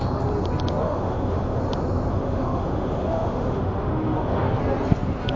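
Outdoor ambience: a steady low rumble with faint, indistinct voices of people nearby and a few light clicks.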